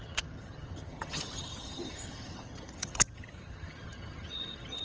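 Fishing rod and baitcasting reel being cast and worked: a few sharp clicks and knocks, the loudest about three seconds in, with a brief hiss about one and a half seconds in.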